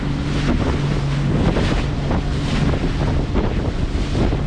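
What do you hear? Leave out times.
A boat's engine running with a steady low hum, under heavy wind buffeting the microphone and the wash of waves.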